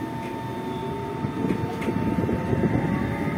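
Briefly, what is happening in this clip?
Interior running sound of a Tokyo Metro 05 series chopper-controlled electric train, car 05-802, accelerating. The traction motor hum rises in pitch and grows louder over a steady high whine.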